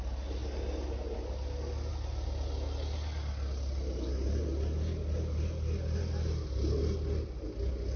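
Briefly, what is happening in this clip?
Long-tail boat's engine running at a steady low drone, with water rushing along the hull and wind.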